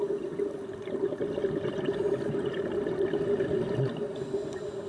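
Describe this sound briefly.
Scuba breathing through a regulator, heard underwater: slow breaths.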